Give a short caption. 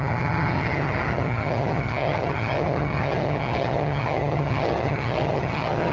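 Virgin Trains East Coast passenger train approaching and passing close by at speed.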